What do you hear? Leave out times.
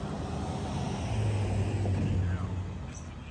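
A passing vehicle.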